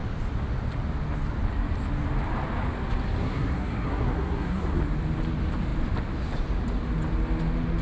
Walking along the fishing port